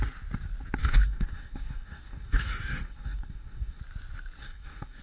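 Footsteps crunching and rustling through dry fallen leaves, an uneven run of steps with the loudest about a second in, about halfway through and near the end.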